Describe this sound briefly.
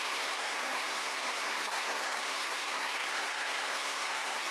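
Tow truck hauling an airliner on a tow bar.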